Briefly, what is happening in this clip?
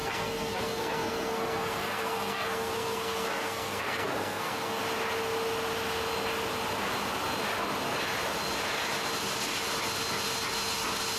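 High-velocity pet dryer (forced-air dog blower) running steadily, blowing a loud rush of air through a Bernese mountain dog's thick coat.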